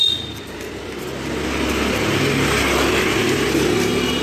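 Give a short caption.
Road traffic: a motor vehicle passes.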